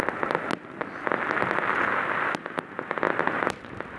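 Aerial fireworks crackling: dense clusters of sharp pops from bursting shells, with short lulls between the clusters.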